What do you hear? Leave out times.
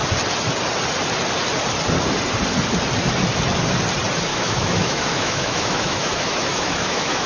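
Steady rain falling, with thunder.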